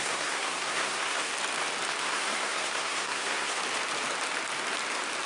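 Steady rain falling on garden leaves and bare ground: an even hiss with faint, scattered drop ticks.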